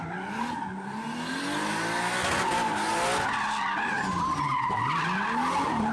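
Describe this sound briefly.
A drifting car, its engine revving up and down again and again over a steady squeal of sliding tyres.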